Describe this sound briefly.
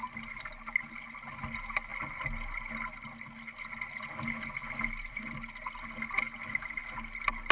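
Water rushing along the hull of a Solo sailing dinghy under sail, with wind on the microphone.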